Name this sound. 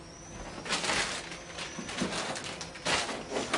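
plastic wrapping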